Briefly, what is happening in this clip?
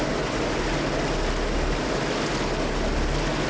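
Motorboat engine running steadily while under way, a low drone under an even rush of noise.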